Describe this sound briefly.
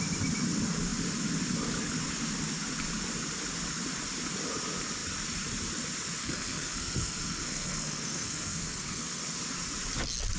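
Steady, high-pitched chorus of insects such as crickets, running evenly throughout over a low rumble.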